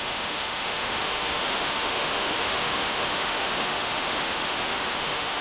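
Steady, even hiss picked up by a trail camera's built-in microphone, with no calls or distinct sounds.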